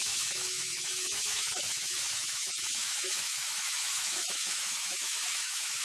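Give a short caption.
Anchovies and coconut-spice masala sizzling in a nonstick kadai, a steady hiss, while a wooden spatula stirs and scrapes through them with scattered light knocks.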